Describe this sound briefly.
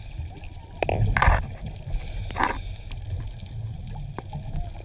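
Underwater sound on a scuba dive.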